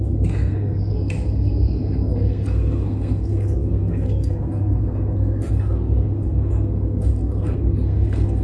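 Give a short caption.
Fork and spoon clinking and scraping against plates and a bowl, in short irregular clicks, while a meal of dried fish and noodle soup is eaten. A steady low hum sits underneath throughout.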